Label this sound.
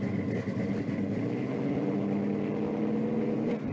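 engine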